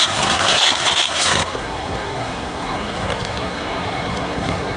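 Frying pan of cherry tomatoes and fish sizzling with dense crackling, which stops abruptly about one and a half seconds in; a quieter steady hiss follows.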